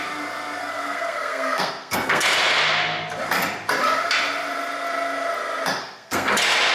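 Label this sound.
hydraulic pump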